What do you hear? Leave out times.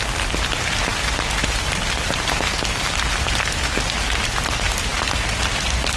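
Gentle rain falling steadily, with many individual drops ticking close by over an even hiss.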